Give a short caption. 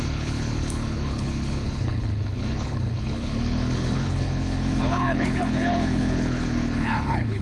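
An ATV engine running hard as it is ridden over snow, its pitch rising and falling as the throttle is worked.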